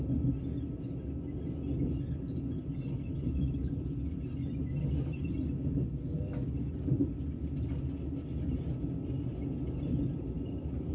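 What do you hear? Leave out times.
Steady rumble of a passenger train running at speed, heard from inside the carriage, with a few faint ticks over it.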